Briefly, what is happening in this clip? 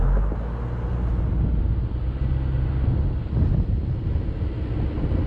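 Car driving along a street: steady low rumble of tyres and wind.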